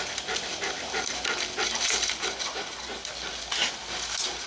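A dog panting, with scattered sharp clicks and rustles from the harness buckles and nylon straps being handled.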